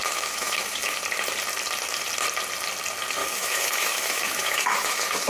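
Shallots, curry leaves and green chillies sizzling in hot oil in an aluminium pressure cooker: a steady crackling hiss. A couple of brief louder sounds come about five seconds in.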